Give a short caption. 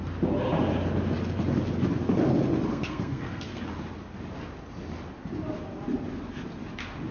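A horse's hoofbeats on the soft dirt footing of an indoor arena as it canters.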